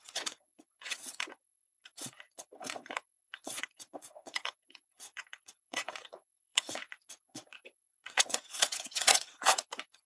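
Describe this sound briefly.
Steel tweezers and a small circuit board handled on a wooden tabletop: irregular clusters of small clicks, taps and scrapes with short pauses between, as tiny surface-mount parts are picked up and set in place.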